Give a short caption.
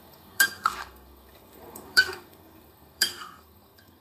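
A metal spatula stirring curry in a wok, clanking against the pan's side: a few knocks early on.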